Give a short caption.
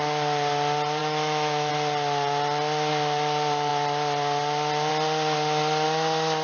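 Gasoline two-stroke chainsaw running at high revs while cutting branches off a felled tree.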